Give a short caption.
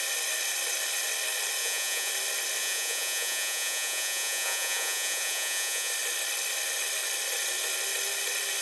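Milling machine running with an end mill cutting the edge of a cast aluminium puck.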